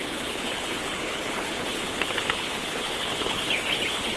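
Outdoor ambience: a steady hiss of background noise, with a few faint, short bird chirps between about two and four seconds in.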